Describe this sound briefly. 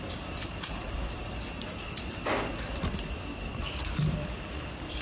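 Raw sea shrimp being peeled by hand, with irregular small clicks and snaps as heads and shells are pulled off.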